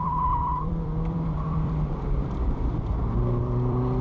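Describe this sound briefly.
Mazda Miata NA8's 1.8-litre four-cylinder engine running hard through an autocross run, its pitch rising and falling with throttle and gear changes, heard from inside the cabin. The all-season Falken tires squeal in the corners.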